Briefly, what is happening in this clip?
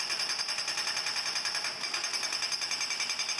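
Excavator-mounted hydraulic rock breaker hammering granite boulders in a rapid, steady run of blows, pausing briefly a few times.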